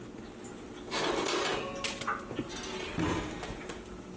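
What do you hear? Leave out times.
Dishes and cutlery being handled: a few separate clinks and clatters over a quiet background.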